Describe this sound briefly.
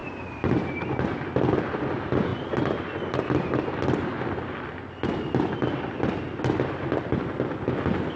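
Many fireworks going off at once across a city: a dense, continuous crackle of bangs and pops.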